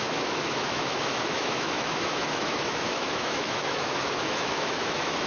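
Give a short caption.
Steady rush of fast-flowing water from a forest creek and waterfall running high and muddy after a flood.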